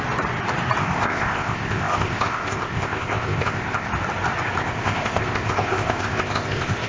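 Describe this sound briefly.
H0-scale model freight train of hopper wagons rolling along the track, its wheels giving a faint, fast, irregular clicking and rattling.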